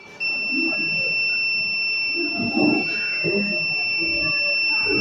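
Satellite finder meter's buzzer: high beeps about twice a second that, just under half a second in, merge into one steady tone, the sign that the dish has been aimed onto the satellite's signal. Faint handling knocks from the dish underneath.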